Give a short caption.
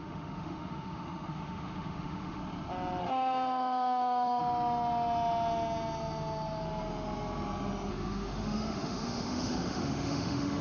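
Seagrave fire engine's diesel idling with a steady low hum.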